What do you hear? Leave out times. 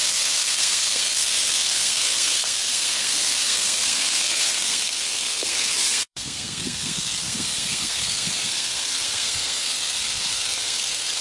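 Shrimp on bamboo skewers deep-frying in hot oil in a metal wok.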